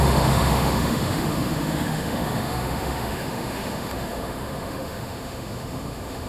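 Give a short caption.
A motorcoach passing close by.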